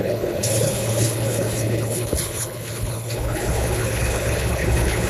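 Plastic pellets rattling and pouring from a metal scoop into a plastic bucket, in a few brief rushes at the start, about half a second in, and at the end. A steady machinery hum runs underneath.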